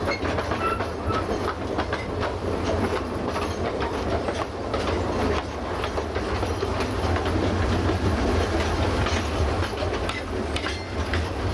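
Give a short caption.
Narrow-gauge steam-hauled train rolling along the track: a steady rumble of wheels on rail with continual clatter and clicks.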